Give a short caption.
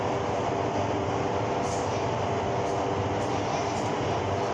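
Indoor skydiving wind tunnel running: a loud, steady rush of air with a few steady hum tones over it.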